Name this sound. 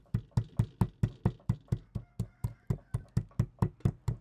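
mortar and pestle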